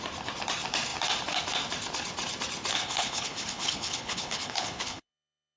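Paper origami flapping bird being worked by hand, its folded paper wings flapping: a fast, irregular crisp rustling and clicking of paper that stops abruptly about four and a half seconds in.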